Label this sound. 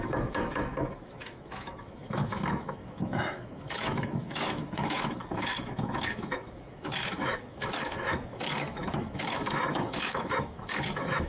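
ratchet wrench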